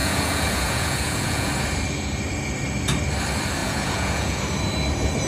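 Northern Class 333 electric multiple unit at the platform, a steady low hum and rumble with faint high whines from its electrical equipment. There is one short click about two and a half seconds in.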